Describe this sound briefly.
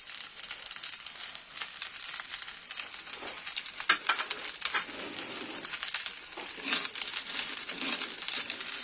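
Fried rice with corn and chicken sizzling and crackling in a nonstick wok on the flame.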